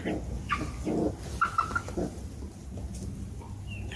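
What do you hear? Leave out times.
Chickens clucking and chirping in short calls.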